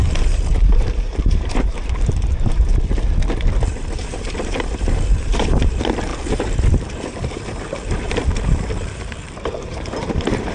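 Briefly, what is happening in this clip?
Cube Cross Race Pro gravel bike ridden over a dirt and leaf-litter forest trail: a steady low rumble of tyres on rough ground, with frequent rattles and knocks as the bike bounces over bumps.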